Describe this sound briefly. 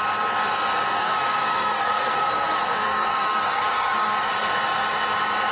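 Electric heat gun running on its lowest setting, shrinking heat-shrink tubing onto a crimped cable lug: a steady blowing rush with a steady whine.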